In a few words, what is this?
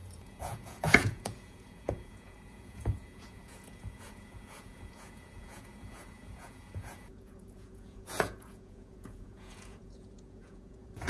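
frying food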